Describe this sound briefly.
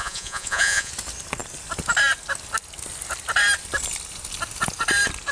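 A bird calling over and over.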